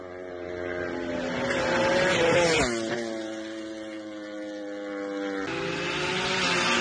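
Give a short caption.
Racing motorcycles passing at speed down a circuit straight. First comes one long, loud pass with the engine pitch stepping through the gears.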